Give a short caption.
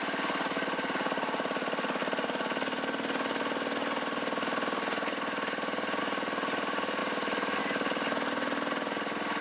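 Miniature Terrier ride-on locomotive running steadily along the track, heard close up from the driver's seat: an even, continuous engine drone.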